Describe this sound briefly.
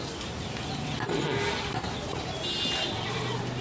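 A heavy cleaver chops goat meat and bone on a wooden log chopping block, in sharp single strikes at irregular intervals. Goats bleat in the background several times, each call wavering.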